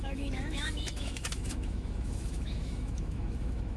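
Steady low rumble inside a car cabin with the vehicle running, with faint voices and a few light clicks in the first second and a half.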